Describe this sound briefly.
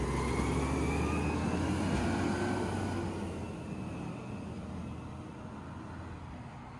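Automated side-loader garbage truck working a curbside pickup: diesel engine running and revving as the arm lifts and dumps a recycling cart.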